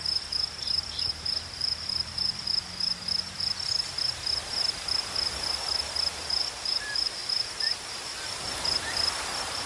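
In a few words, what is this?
insect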